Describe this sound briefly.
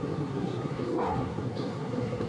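A dog barking in short single barks, five in all.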